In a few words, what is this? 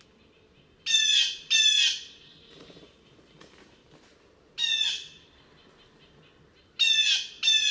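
blue jay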